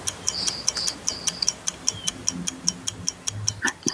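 A timer ticking fast and evenly, about five ticks a second, counting down the answer time.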